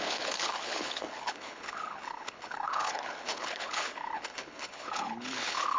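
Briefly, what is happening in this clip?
Sandhill cranes calling overhead: a flock's rolling, rattling calls repeating again and again. Dry grass rustles close to the microphone.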